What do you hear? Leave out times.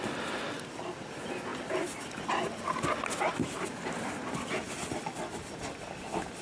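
Irish Wolfhound puppy panting, with a few short sharp clicks.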